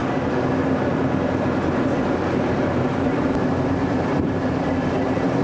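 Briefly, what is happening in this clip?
A steady, loud mechanical drone with a constant low hum throughout.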